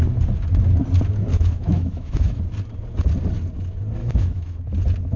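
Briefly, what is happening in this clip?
Truck engine revving hard, heard from inside the cab, as the truck jolts over rough dirt obstacles.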